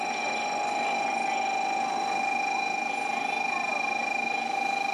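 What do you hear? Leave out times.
N700-series Shinkansen train running in along the platform and slowing, a continuous rush of wheel and air noise.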